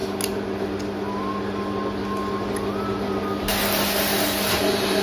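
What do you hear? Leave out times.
A steady low machine hum.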